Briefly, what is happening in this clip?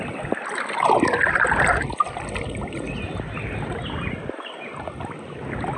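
Kayak paddle dipping and splashing in river water, in three bouts of strokes separated by quieter stretches of gliding.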